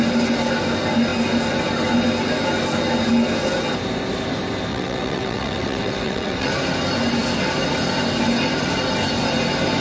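Vertical CNC lathe turning a cast-iron turbo compressor housing on a finish pass, with coolant spraying onto the cut. The machine runs with a steady hum and a low throb that comes and goes about once a second. The hiss fades for a few seconds midway.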